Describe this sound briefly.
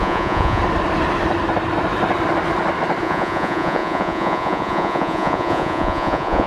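A Class 66 diesel locomotive hauling a container freight train.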